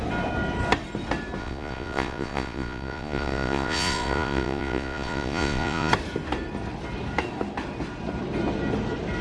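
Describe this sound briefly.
Freight train cars rolling past close by: a steady heavy rumble with repeated clacking of steel wheels over the rail joints. A steady high ringing tone runs through it.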